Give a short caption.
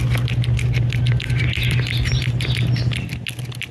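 Cat licking a lickable paste treat from a small saucer.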